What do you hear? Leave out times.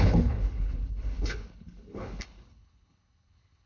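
1965 KONE traction elevator.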